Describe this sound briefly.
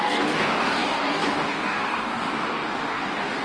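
Road traffic on a city street.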